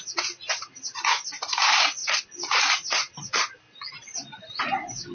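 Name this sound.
dog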